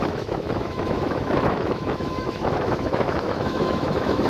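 A train running along the track, heard from on board: a steady rumble and clatter of wheels on rails, with wind buffeting the microphone.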